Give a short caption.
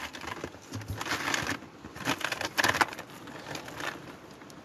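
Cast net being handled over a plastic bucket, its lead sinkers clicking and knocking together in quick, uneven bursts.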